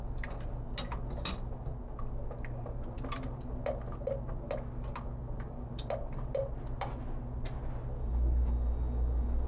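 A utensil stirring a thickening cream sauce in a saucepan, making irregular clicks and taps against the pot, some with a short ring. A steady low hum runs underneath and grows louder near the end.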